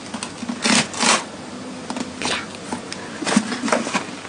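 Cardboard book mailer being ripped open along its tear strip: two short, sharp rips about a second in, then faint rustling as the cardboard is handled.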